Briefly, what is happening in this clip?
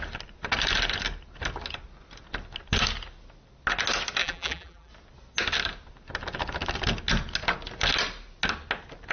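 A key being pushed into a door lock and turned, again and again: metallic scraping rattles and sharp clicks, in irregular clusters.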